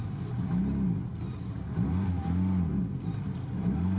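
Lada Niva's four-cylinder petrol engine, heard from inside the cabin, revved up and down in about five short bursts as the car, lacking low-range gearing, tries to pull out of a deep muddy rut.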